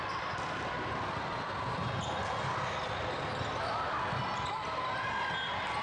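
Steady reverberant din of a large hall with volleyball games in play: volleyballs being struck and bouncing on the court floor, over voices of players and spectators calling out.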